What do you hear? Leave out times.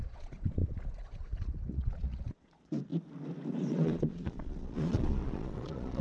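Wind buffeting the microphone over water sounds from a canoe being paddled, with small knocks.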